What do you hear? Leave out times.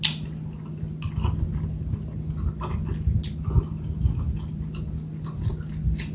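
Close-up chewing of soft seafood-boil food, with wet mouth smacks and clicks now and then.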